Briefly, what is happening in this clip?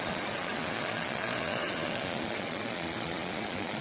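Steady rushing roar of a fast mountain river running in whitewater rapids.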